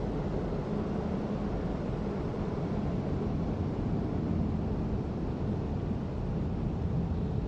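Ocean Express cable-hauled funicular train pulling out of its station past the platform: a steady rumble of the moving train with a constant hum.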